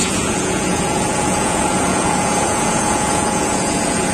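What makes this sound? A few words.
construction machinery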